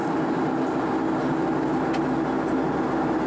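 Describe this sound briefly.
Steady cabin noise of a Boeing 757-330 in cruise, heard at a window seat over the wing: a constant engine drone and rush of air with a steady low hum.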